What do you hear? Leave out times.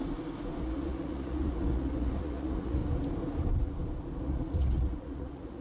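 Car being driven, with a steady rumble of engine and road noise.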